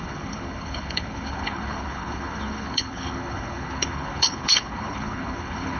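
Metal butter knife clinking against a china plate: one sharp clink about two and a half seconds in, then two more in quick succession about a second and a half later, over a steady low room murmur.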